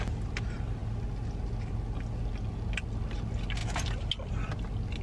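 Steady low rumble of a car idling, heard from inside the cabin, with a few faint small clicks and taps over it.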